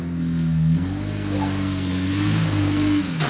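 Jeep Wrangler JK's engine pulling under load as it climbs a sandstone ledge, its pitch stepping up about a second in, then dipping and rising again near the end as the driver works the throttle. A few sharp clicks come in at the start and near the end.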